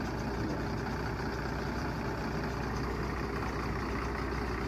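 Mercedes-Benz OH1526 bus's rear-mounted diesel engine running steadily at low speed as the bus pulls slowly away.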